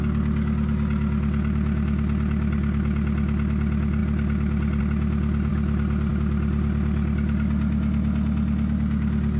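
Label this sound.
car engine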